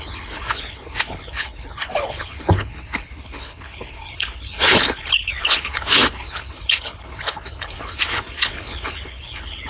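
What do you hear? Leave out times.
A person slurping potato noodles from a bowl of soup and chewing, with many short mouth clicks.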